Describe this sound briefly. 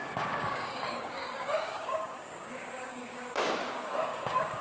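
Aerial firework shells bursting.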